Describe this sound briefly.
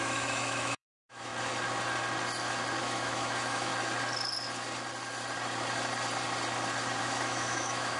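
Metal lathe running steadily with a hum, its cutting tool turning a replacement motor bushing. A few faint, short high squeaks are heard.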